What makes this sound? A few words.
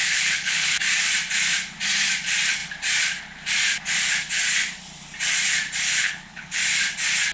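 spray gun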